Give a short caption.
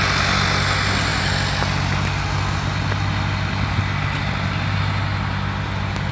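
Farm tractor diesel engines running steadily under load while pulling reversible mould-board ploughs through the soil, slowly fading.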